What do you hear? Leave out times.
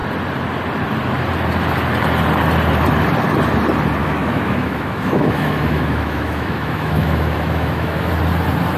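Road traffic passing close by.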